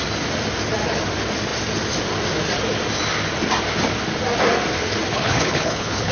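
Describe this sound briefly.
Steady machinery drone of a fish-processing plant.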